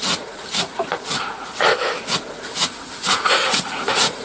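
Hand-stripping tool pulling out a miniature schnauzer's old, overgrown coat in short strokes, about two a second.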